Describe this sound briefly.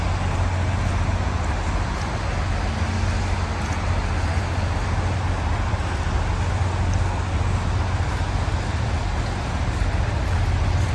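Steady outdoor city ambience: a constant low rumble and hiss of road traffic, with no clear single event.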